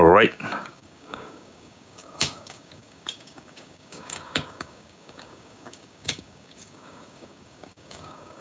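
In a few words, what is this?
flush cutters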